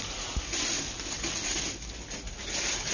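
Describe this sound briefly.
Clear plastic packaging rustling and crackling in irregular bursts as it is handled.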